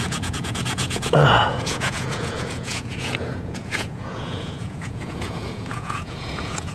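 A green scouring pad scrubbing an aluminum GY6 scooter cylinder head by hand, working off grime loosened with WD-40. Fast, even rubbing strokes at first, then fainter, scattered scrapes. One short loud noise comes about a second in.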